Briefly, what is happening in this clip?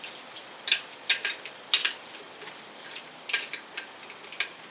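Irregular sharp metallic clicks and clinks, singly and in small clusters, from tapered wheel nuts and a hand-held socket wrench being worked on the studs while a hub-centric wheel spacer is tightened down onto the hub.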